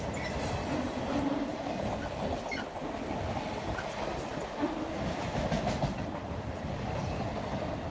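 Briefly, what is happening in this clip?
Freight train of autorack cars rolling past close by: steady, loud noise of steel wheels on rail, with occasional clicks from the wheels over the track.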